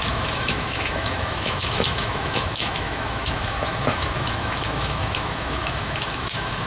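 A white Pomeranian chewing a sweet potato and duck meat jerky treat: irregular sharp clicks and crunches of teeth working the dried chew, with one louder crack about two-thirds of the way through.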